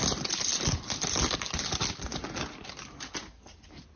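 Foil Yu-Gi-Oh! booster pack wrapper crinkling and tearing as it is opened by hand. The crackle is dense at first and dies down about two seconds in.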